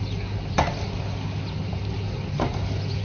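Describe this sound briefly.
A steel shovel scraping and pushing wet concrete, with five sharp knocks of the blade.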